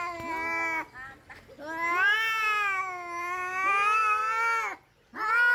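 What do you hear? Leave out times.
Orange tabby cats yowling in a hostile standoff: four long, wavering, drawn-out howls with short breaks between them.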